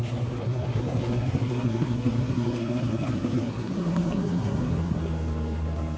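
Muscle car V8 engine running steadily. About three and a half seconds in, its note drops lower and holds there.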